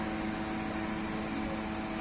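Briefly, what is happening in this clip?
Steady hum and rush of bakery machinery running without change, a constant drone with several fixed tones over an even noise.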